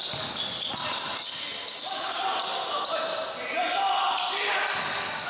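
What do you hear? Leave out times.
Indoor basketball game: a basketball bouncing on the court amid steady overlapping voices of players and spectators calling out, echoing in a large gym hall.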